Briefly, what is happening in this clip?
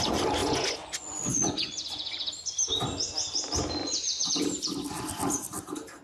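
Budgerigar warbling and chirping in fast runs of high trilled notes, with water splashing and wing fluttering as it bathes in a shallow tub of water.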